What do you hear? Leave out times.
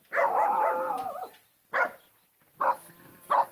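A dog barking.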